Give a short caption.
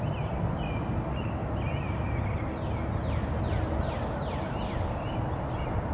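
Small songbirds chirping over a steady low rumble and hum.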